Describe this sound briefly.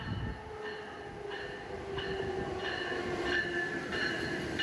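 Amtrak Northeast Regional train behind an ACS-64 electric locomotive coming into the station and passing close, growing louder throughout. A squealing whine sags slightly in pitch.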